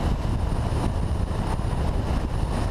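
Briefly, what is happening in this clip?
Motorcycle engine heard from the rider's helmet camera, with wind rushing over the microphone.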